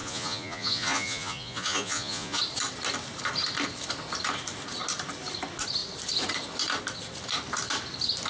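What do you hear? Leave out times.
Hand ratchet clicking in short runs, with metal clinks of the tool against the nuts, as the 11 mm nuts on a VW Beetle gearbox casing are done up.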